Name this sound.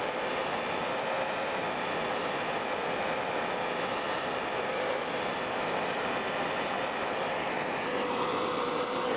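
gas torch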